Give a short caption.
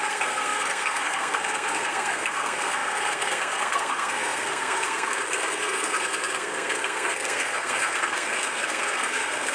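Areca nut cracking machine running, driven by a small single-cylinder engine, with a dense, steady clatter of nuts being cracked and falling through.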